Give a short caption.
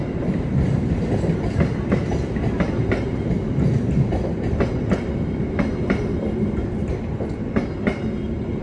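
Passenger train coaches running past close by, their wheels clicking over the rail joints in an irregular rapid series.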